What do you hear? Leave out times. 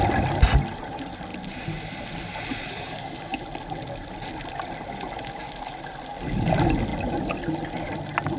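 Scuba regulator breathing underwater.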